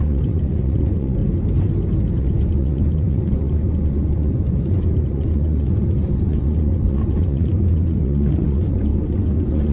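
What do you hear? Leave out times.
Jet airliner's turbofan engines at takeoff thrust during the takeoff roll, heard from inside the cabin: a loud, steady deep rumble.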